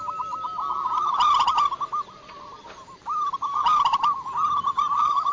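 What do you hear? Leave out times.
Zebra dove (perkutut) singing.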